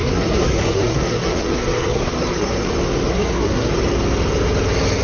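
Steady hum of a double-deck electric train standing at the platform, its onboard equipment running, with a few faint steady tones in the hum.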